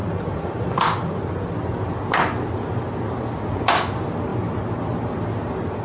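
Four sharp clicks spread over about five seconds, the loudest near the middle, as a dishwasher user-interface control board is pressed into its plastic housing and the housing is snapped together. A steady low hum runs underneath.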